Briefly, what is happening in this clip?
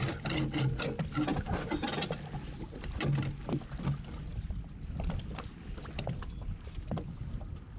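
Sloshing and splashing in shallow water with many scattered knocks and clunks as a small fibreglass boat is handled and pushed off the shore.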